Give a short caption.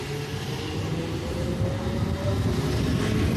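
Keihan 2600 series electric train pulling out of the station. Its motor whine climbs steadily in pitch and grows louder as it picks up speed, over the low rumble of the wheels.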